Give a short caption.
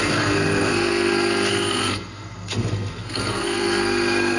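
Blade-sharpening machine's motor-driven grinding wheel running and grinding along a long flat steel blade, a steady grinding over the motor's hum that shifts in pitch as it goes.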